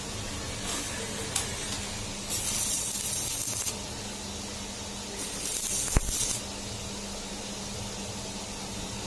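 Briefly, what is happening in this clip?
Stick (arc) welder striking two short tack welds on steel tubing, each a brief crackling hiss.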